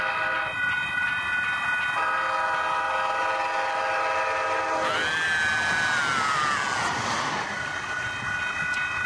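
A light rail train passes close by about four and a half seconds in: a louder rush with its horn sounding and falling in pitch as it goes past. Under it runs a steady sustained chord of high tones whose lower notes change a couple of times.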